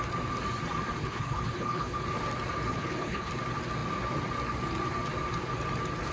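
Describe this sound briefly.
HO-scale model train, led by diesel locomotives and hauling double-stack container cars, running steadily past on layout track against a constant hall din. A steady high-pitched tone runs under it.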